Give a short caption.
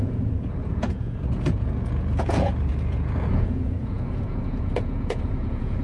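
Scania 114G 380's 11-litre six-cylinder diesel heard from inside the cab as the truck moves slowly, its note swelling and easing several times. There are several sharp clicks and knocks.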